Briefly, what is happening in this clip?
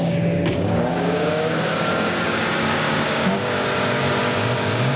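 Suzuki Jimny off-roader's engine revving under load in mud, its pitch rising and falling again and again.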